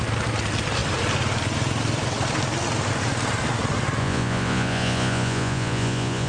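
A vehicle engine running steadily with a constant low hum, under a noisy outdoor street haze.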